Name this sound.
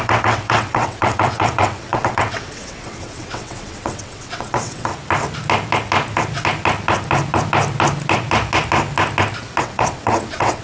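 oil pastel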